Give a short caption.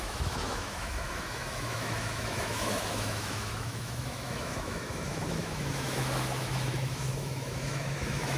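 Waves washing onto a beach, with wind buffeting the microphone.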